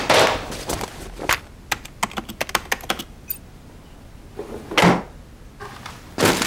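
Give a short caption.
Scattered thuds and clattering from a small room.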